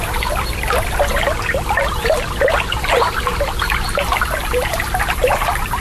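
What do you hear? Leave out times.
Water gently lapping and trickling at the water's edge: a continuous patter of many small gurgles and splashes.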